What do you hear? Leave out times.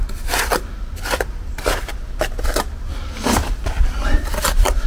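Steel trowel scraping and tapping on concrete blocks and mortar while blocks are laid: a run of short clicks and scrapes.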